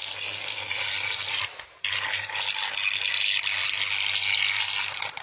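Electrical arc from a short circuit in a burning wall-mounted electrical box, crackling and hissing loudly over a low hum as it throws sparks. It cuts out briefly about one and a half seconds in, then strikes up again.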